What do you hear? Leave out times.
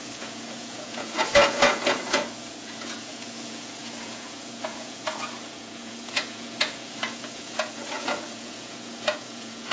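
Minced applewood smoked bacon sizzling in a metal sauté pan over a gas burner, its fat rendering as it crisps.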